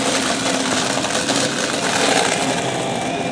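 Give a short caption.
Shark Navigator upright vacuum running on carpet with its brushroll spinning: a steady motor hum with a high whine, broken several times by crunching and rattling as it sucks up scattered small debris.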